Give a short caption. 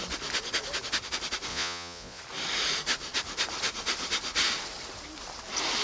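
A man doing a forceful breathing exercise.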